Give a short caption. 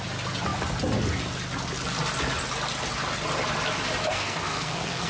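Water trickling and gushing into a hot tub in a small wooden bathhouse, with a low steady hum under it and a few short knocks, likely footsteps on the wooden boards.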